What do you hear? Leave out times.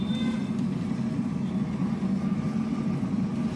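Banana chips frying in a large kadhai of hot oil, sizzling steadily over a loud, steady low rumble.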